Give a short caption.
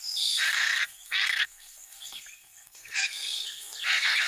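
Parrots and macaws calling.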